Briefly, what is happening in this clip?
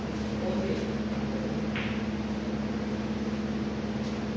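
Snooker balls struck and colliding on the table.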